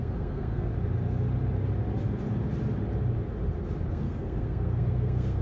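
Mercedes-Benz Citaro city bus running, heard from inside the passenger cabin: a loud, steady low engine drone that swells slightly about five seconds in.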